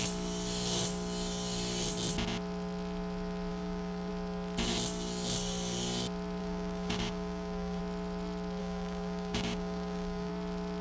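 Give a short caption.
A steady electrical hum made of several even tones.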